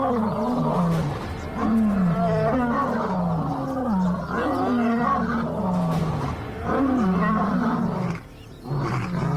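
Lions snarling and growling at close quarters: a string of overlapping calls, each sliding down in pitch, with a brief lull near the end.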